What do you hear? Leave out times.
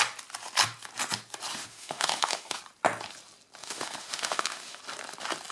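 Brown paper parcel wrapping and its plastic customs pouch being torn open and crumpled by hand: irregular crinkling and ripping.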